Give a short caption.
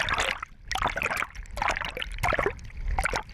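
Water splashing and sloshing in irregular surges as a Labrador retriever swims back through choppy harbor water with a retrieved scoter, heard very close.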